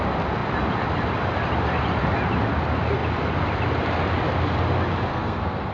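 Distant steady drone of a B-29 Superfortress's four Wright R-3350 radial engines as it rolls along the runway. The sound fades out near the end.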